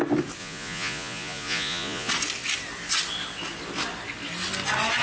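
A few sharp knocks and clicks from handling, then near the end a rooster starts crowing.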